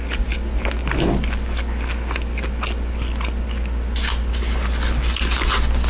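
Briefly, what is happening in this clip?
Close-up biting and chewing of a steak and cheese sub with onions and peppers: the crusty sub roll crunches and crackles, with wet chewing.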